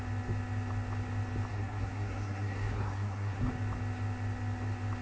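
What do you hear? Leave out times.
Steady electrical hum from the recording setup.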